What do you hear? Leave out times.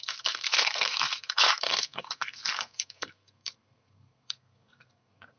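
Football trading cards and their pack wrapping being handled: irregular crinkling and rustling.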